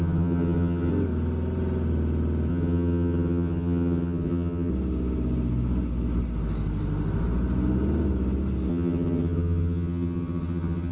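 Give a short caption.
Detroit Diesel 8V71 two-stroke V8 of a 1968 GMC cab-over truck, heard from inside the cab while pulling through the gears of a 15-speed transmission. The engine pitch climbs and drops again several times as it revs up and is shifted.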